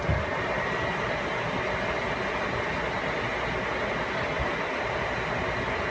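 Steady whirring hiss of the cooling fans in a rack of running Cisco routers and switches, with a faint high whine.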